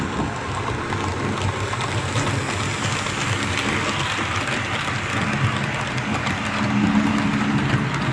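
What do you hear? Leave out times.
HO-scale model train, a Roco Renfe Class 307 diesel locomotive pulling tank wagons, running on the layout track.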